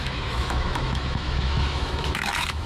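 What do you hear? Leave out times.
Steel trowel scraping and scratching against brickwork and gritty mortar in short strokes.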